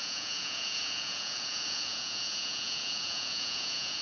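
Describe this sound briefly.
F-15C Eagle's twin Pratt & Whitney F100 turbofan engines running at taxi power: a loud, steady jet whine with two high-pitched tones over a rushing hiss.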